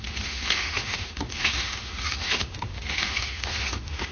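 Hands pulling and tearing apart a lump of green slime dotted with white beads, giving soft scattered crackling and tearing sounds.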